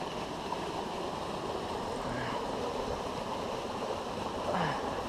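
River current rushing steadily past the bank.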